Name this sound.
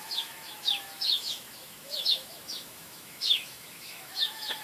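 chicken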